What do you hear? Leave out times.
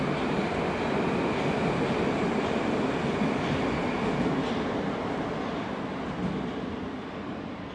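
Moscow Metro 81-765.4 "Moskva 2019" train running on the track.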